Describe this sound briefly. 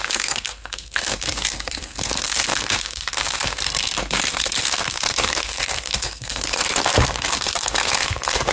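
Plastic soap wrappers crinkling and tearing as they are pulled open and peeled off bars of soap, in bursts with short pauses between them. A few soft knocks come in between the bursts.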